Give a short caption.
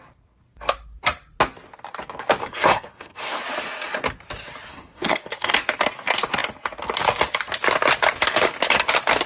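Toy packaging being torn open.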